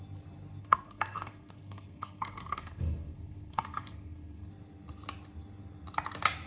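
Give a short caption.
Spoon clicking and scraping against a plastic yogurt tub and a glass mixing bowl as yogurt is scooped in: irregular short clicks and knocks.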